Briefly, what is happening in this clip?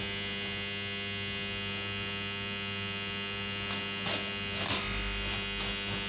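Steady electrical mains hum, with a few brief clicks and knocks.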